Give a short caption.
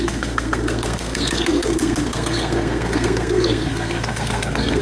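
A flock of Van pigeons cooing continuously in low, rolling coos.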